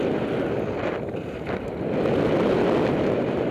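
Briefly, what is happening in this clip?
Mountain bike tyres rolling fast over loose desert dirt and gravel, with wind rushing over the microphone and a few sharp rattling clicks from the bike.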